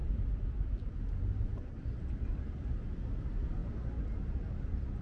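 Steady low rumble of outdoor city background noise, with no distinct events.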